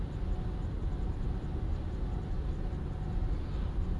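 Steady low rumble of a car driving, engine and road noise heard from inside the cabin, with no sudden impact.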